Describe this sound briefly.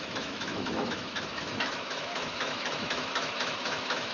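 Small DIEMA narrow-gauge diesel locomotive's engine running as it approaches and passes.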